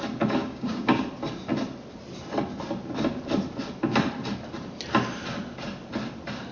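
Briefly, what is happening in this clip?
Steel muzzle brake rubbed against abrasive paper on a flat plate to lap its face.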